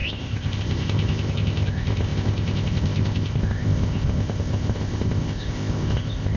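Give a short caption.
Rural farm ambience over a steady low hum.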